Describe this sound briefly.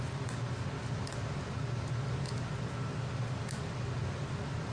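Small Phillips screwdriver turning out tiny screws in a smartphone's frame: scattered faint clicks and ticks.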